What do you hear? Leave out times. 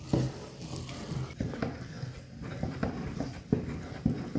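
Hand-cranked cast-iron meat grinder from about 1898 mincing raw meat, its crank turning blades that chop the meat. The result is an irregular run of knocks and clatters.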